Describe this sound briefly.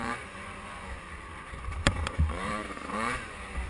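KTM 85cc two-stroke dirt bike engine revving up and down over and over as the rider works the throttle and gears, with wind rumble on the microphone.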